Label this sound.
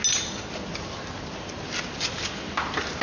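hand tools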